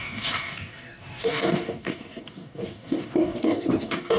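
Handling clatter of a steel recessed flight-case handle being test-fitted into a plywood panel: short clicks and knocks of metal on wood, coming thick and fast from about one and a half seconds in.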